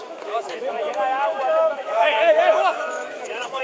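Several people shouting and calling over one another during play, loudest and most crowded about two to three seconds in.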